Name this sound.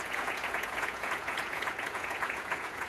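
audience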